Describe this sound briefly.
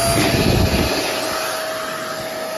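Maytag Savvy upright vacuum cleaner switched on after a few clicks. Its motor spins up to a steady whine and keeps running.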